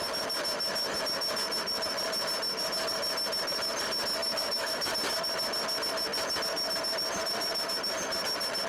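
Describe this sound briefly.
Fire-patrol rail vehicle running steadily along the track, its engine and running gear loud and close.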